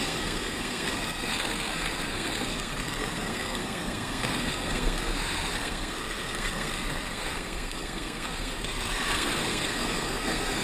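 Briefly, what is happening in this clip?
Sea kayak being paddled through choppy sea: a steady rush and slosh of water along the hull and paddle blades, with a few brief louder splashes.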